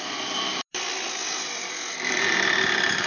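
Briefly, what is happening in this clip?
Abrasive chop saw cutting through a steel tube.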